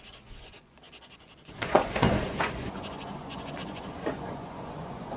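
Fabric rustling and scraping from bedding and curtains being handled, with a sharper knock about two seconds in.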